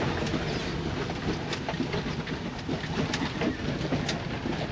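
Car driving over a rough road, heard from on board: steady road and engine noise with scattered rattles and knocks.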